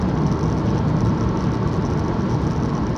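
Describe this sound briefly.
Car driving along a main road, heard from inside the cabin: a steady mix of engine and tyre noise on the road surface.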